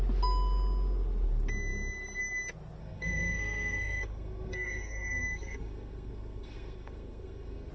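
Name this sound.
car engine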